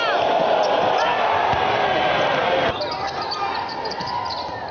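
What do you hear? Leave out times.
Basketball game sound in a gym: a ball being dribbled on the hardwood floor, with crowd noise and voices in a large echoing hall. The sound changes abruptly several times as short game clips are cut together.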